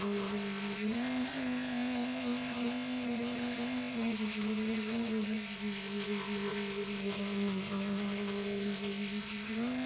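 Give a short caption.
Electric multicopter's motors and propellers humming steadily, as heard by a camera on the craft itself. The pitch wavers slightly up and down with throttle changes.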